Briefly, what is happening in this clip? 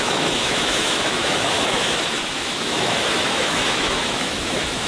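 Bow wave and wake of a sailboat rushing and splashing along the hull as it sails close-hauled at about 6.5 knots, with wind buffeting the microphone. A steady, loud rush.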